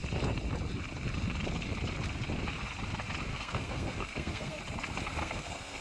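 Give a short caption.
Wind buffeting the microphone and the steady rumble and rattle of a mountain bike running fast down a bike-park trail.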